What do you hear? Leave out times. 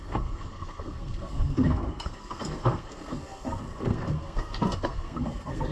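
Handling and motion noise on a small fishing boat at sea: wind and water noise with irregular knocks and thumps.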